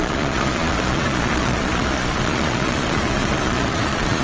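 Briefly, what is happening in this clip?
Cotton-processing machinery running: a loud, steady mechanical din from the roller machine and its blower as raw cotton is fed through.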